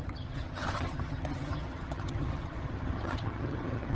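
Light handling sounds of a bicycle tyre and inner tube being worked off the rim by hand, with a sharp click about a second in and a few fainter ticks. Under them is a steady low rumble of city street background.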